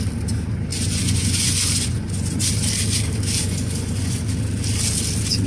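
Plastic bags crinkling and rustling as they are handled in a styrofoam box, over the steady low hum of a car's cabin.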